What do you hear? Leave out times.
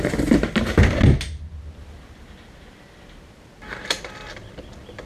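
Rube Goldberg machine running its chain reaction: a sharp knock and scattered clicks.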